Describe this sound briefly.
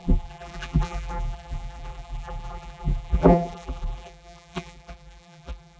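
Trading cards being handled and shuffled, with several short knocks as cards are set down on a wooden tabletop.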